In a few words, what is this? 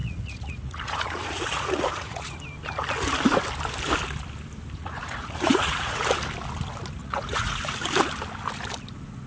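footsteps in water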